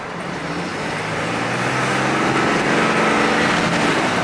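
Cummins turbo diesel inline-six of a Dodge Ram 3500 accelerating, heard from inside the cab. The engine note climbs and grows louder over about three seconds with a faint high turbo whistle over it. It eases off near the end, where the driver hears the wastegate blowing off.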